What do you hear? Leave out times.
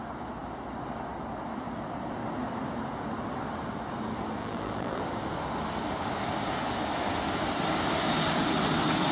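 JR Kyushu 813-series electric trains running past.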